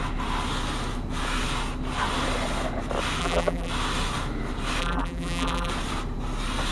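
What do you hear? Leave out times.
Extra-fine 3M sanding block rubbed lightly by hand over dried spackle on a painted ceiling: a continuous scratchy rubbing in short back-and-forth strokes, smoothing the patch.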